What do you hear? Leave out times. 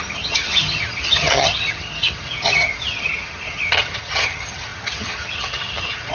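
Birds chirping outdoors.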